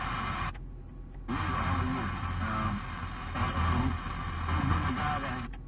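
Car radio scanning up the FM band: short snatches of broadcast audio with voices, cut off twice, about half a second in and near the end, by brief silences as the tuner mutes and jumps to the next station.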